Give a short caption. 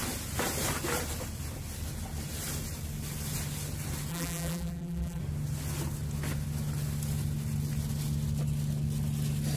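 Litter being picked up and dropped into a plastic bag.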